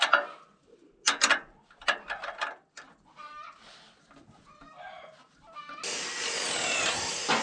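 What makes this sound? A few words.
cordless drill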